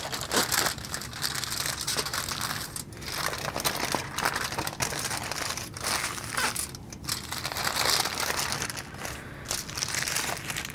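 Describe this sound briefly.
A plastic tortilla bag and a sheet of aluminum foil crinkling and rustling as a stack of flour tortillas is pulled out and wrapped in the foil. The crinkling comes in irregular handling bursts with occasional sharp crackles.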